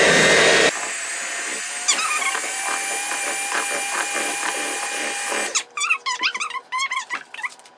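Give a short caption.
Electric hand mixer running on its lowest speed in cake batter.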